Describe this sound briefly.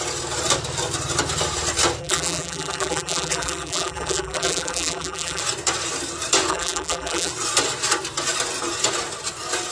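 Metal ladle stirring sugar into hot coconut water in an aluminium pot, scraping and knocking against the pot's side in frequent irregular clinks, over a low steady hum. The sugar is being stirred until it dissolves into the syrup.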